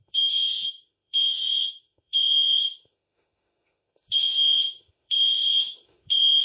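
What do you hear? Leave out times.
EST Genesis weatherproof fire alarm horn sounding the temporal-3 evacuation pattern.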